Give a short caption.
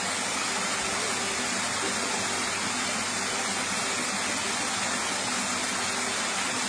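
Waterfall splashing down layered rock ledges into a shallow pool: a steady, even rush of falling water.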